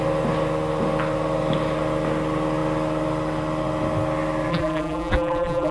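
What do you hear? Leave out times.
Drive of a motorised linear carriage running as it moves the carriage along an aluminium rail: a steady hum made of several even tones.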